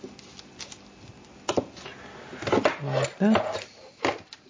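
Small hard parts and tools being handled on a workbench: scattered clicks, knocks and clinks, busiest about three seconds in, with a brief low voice sound among them.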